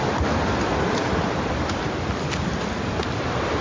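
Steady rushing of water, with a few light clicks and crunches of footsteps on leaf-littered rock.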